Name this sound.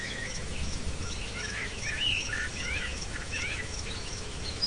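insects and birds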